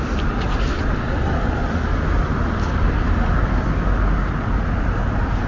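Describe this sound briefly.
Steady outdoor street ambience: a constant low rumble and hiss, with faint voices of people passing.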